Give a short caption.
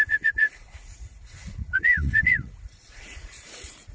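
A bird calling.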